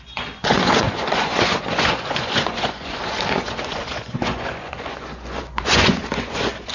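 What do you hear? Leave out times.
Brown paper packing rustling and crinkling in irregular bursts as it is pulled and torn out of a cardboard parcel.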